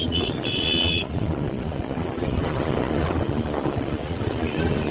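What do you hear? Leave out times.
Wind on the microphone and a running vehicle engine while moving at speed alongside a buffalo cart race.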